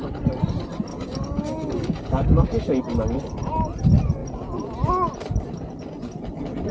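Passers-by talking on a busy pedestrian walkway, their voices rising and falling, with footsteps on paving stones.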